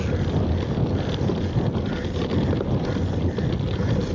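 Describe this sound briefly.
Wind rushing over an action camera's microphone as a mountain bike rides fast along a dry dirt singletrack, mixed with tyre noise on the dirt and scattered clicks and rattles as the bike goes over bumps.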